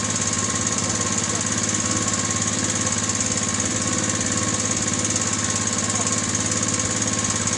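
Outrigger fishing boat's small engine running steadily, a fast, even chugging that does not change.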